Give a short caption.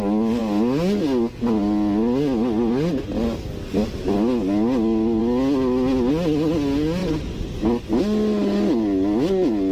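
Yamaha YZ125's single-cylinder two-stroke engine revving hard on a dirt track, its note climbing and falling over and over as the rider opens and rolls off the throttle and shifts, heard from on the bike.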